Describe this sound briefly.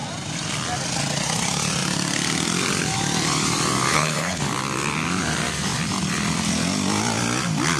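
Several 150 cc-class motocross dirt bikes racing past, their engines revving up and down as they pass and fade, over the chatter of a crowd.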